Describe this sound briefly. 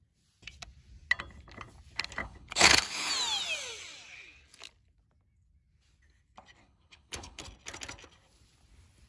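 Metal tool and parts noise as the driven pulley of a go-kart's 30 series torque converter is taken off its jackshaft.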